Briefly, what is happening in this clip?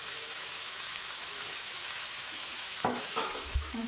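Marinated tilapia pieces sizzling steadily as they shallow-fry in oil in a grill pan, while a silicone spatula turns them.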